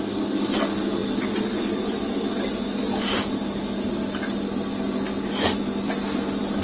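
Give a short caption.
Water running steadily from a bidet tap into the ceramic bowl, with a few sharp clicks over it.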